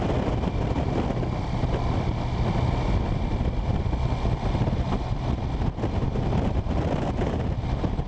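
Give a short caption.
BMW K75 three-cylinder motorcycle engine running quietly at a standstill.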